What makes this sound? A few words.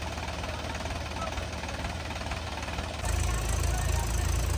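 tractor engine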